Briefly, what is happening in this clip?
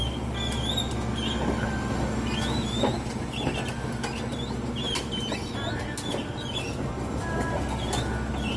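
Komatsu D65P-12 crawler bulldozer's diesel engine running steadily at a low hum, with scattered short high squeaks and a few sharp metallic clicks.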